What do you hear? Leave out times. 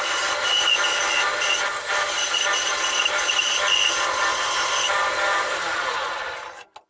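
Bandsaw running with a steady high whine while a round wooden disc is fed through the blade in a jig.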